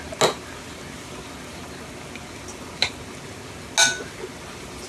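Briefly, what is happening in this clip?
A kitchen utensil clinking and knocking against a bowl and the stockpot while foam is skimmed off boiling beef stock: scattered single clinks.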